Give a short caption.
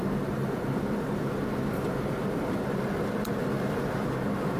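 Inside a moving car on a highway: steady engine hum and the rush of tyres on the road, growing gradually louder through the stretch.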